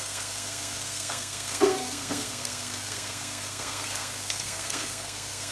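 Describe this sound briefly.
Food sizzling steadily in a frying pan on a gas burner, over a low steady hum, with a few light knocks.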